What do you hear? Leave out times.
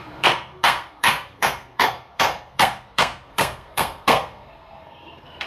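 Hammer driving concrete nails through the back of a plastic meter box into a wall.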